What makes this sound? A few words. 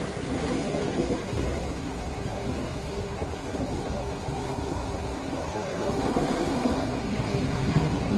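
ocean waves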